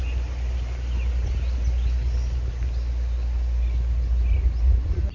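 Wind buffeting the microphone with a steady low rumble while small birds chirp. Near the end the rumble cuts off suddenly, leaving the birdsong and a few soft thumps.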